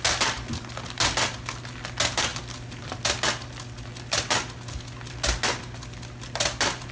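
Plastic sheeting crinkling in a short swish about once a second, as the yardstick under a pair of spinning canvases on a cake-spinner turntable brushes it on each turn. A faint steady low hum runs underneath.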